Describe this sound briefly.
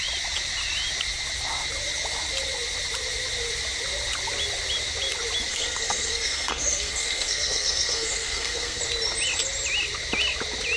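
Forest ambience.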